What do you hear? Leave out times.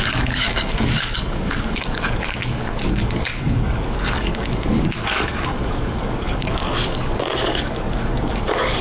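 Close-miked eating sounds of shellfish being peeled and chewed, a dense run of irregular crackles, clicks and wet smacks.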